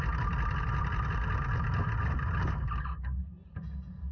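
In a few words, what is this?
race car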